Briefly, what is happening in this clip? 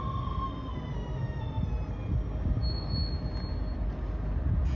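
Bombardier TVR guided rubber-tyred tram slowing to a stop.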